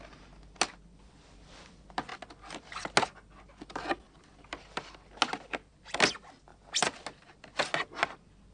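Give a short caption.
A vinyl record and an old record player handled with a bare foot.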